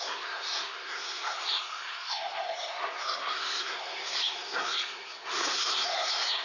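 Birds chirping over and over, short high chirps mixed with lower sliding whistles, and a brief louder rush of noise about five and a half seconds in.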